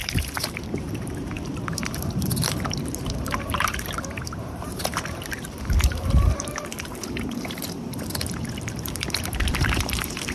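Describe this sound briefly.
Call ducks dabbling their bills in shallow pool water while feeding on floating cabbage leaves: small splashes, slurps and scattered bill clicks. A few low rumbles come and go.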